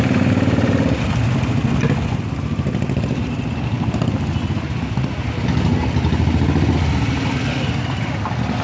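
Several motorcycle engines running at close range, swelling now and then as riders pull away one after another.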